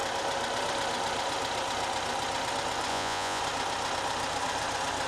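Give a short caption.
Restored 1955 Volkswagen 36 hp air-cooled flat-four engine running.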